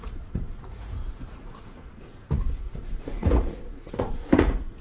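A cardboard shipping case being slid up and lifted off a stack of shrink-wrapped trading-card boxes: scraping and rustling cardboard with several knocks, the loudest near the end.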